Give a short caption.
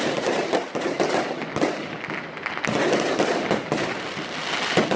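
Fireworks going off all around.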